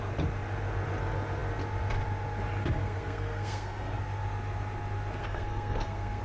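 Steady low hum of a motor yacht's engine-room machinery, with about five sharp knocks and clicks from a door and its fittings being handled, the loudest about two and a half seconds in.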